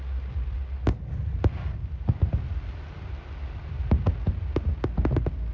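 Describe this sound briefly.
Aerial firework shells bursting in a big display: many sharp bangs, often several in quick succession, over a steady low rumble.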